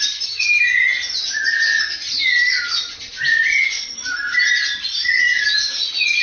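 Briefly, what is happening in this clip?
White-necked thrush (sabiá-coleira) singing in a cage.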